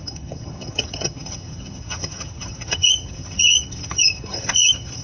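Old vacuum breaker's threads squeaking as it is screwed off an outdoor faucet spout by hand. About halfway through, a run of short, high squeaks comes roughly every half second, over faint rubbing and small clicks.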